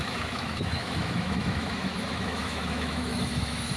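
Diesel engines of dump trucks and an excavator running, a steady low hum with uneven rumbles near the start and again near the end.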